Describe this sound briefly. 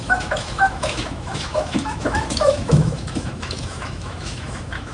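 Weaning-age Dogue de Bordeaux puppies eating together from a stainless steel saucer feeder: many small clicks and smacks of lapping and licking.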